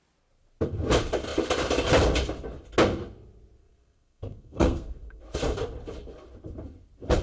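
Hammer banging on the sheet metal of a truck cab. A stretch of dense metal clattering and rattling is followed by several separate hard blows.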